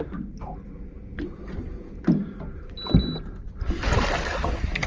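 Fishing reel and water during a pike fight on ultralight tackle: low handling rumble and clicks, a brief high whine about three seconds in, then about a second and a half of rushing, splashing water near the end as the fish thrashes.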